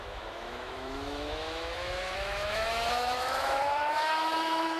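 Electric motor and jet drive of a 12S (about 5000 W) 3D-printed RC jet boat at full throttle: a whine that climbs steadily in pitch and grows louder over about five seconds as the boat speeds up.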